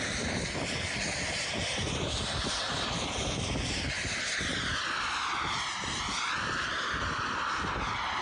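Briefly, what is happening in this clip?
Turbine of a CARF-Models J-10 radio-controlled model jet whining in flight. Its pitch swoops down and up several times as the jet passes to and fro, over a steady rush of air noise.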